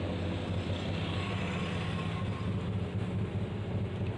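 A pickup-truck songthaew's engine running, a steady low rumble heard from inside the open rear passenger bed.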